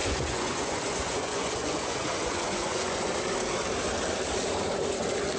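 A steady, unchanging mechanical running noise with a low rumble and a faint hum, like a small engine running.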